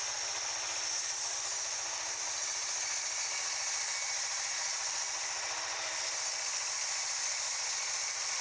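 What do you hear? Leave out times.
Sawmill band saw running steadily as its vertical blade rips through a log being pushed along the table, cutting off a slab.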